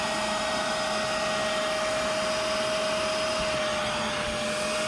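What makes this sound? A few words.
carpet extractor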